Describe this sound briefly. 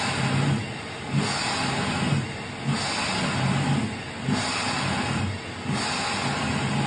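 Daikin/McQuay centrifugal chiller compressor surging.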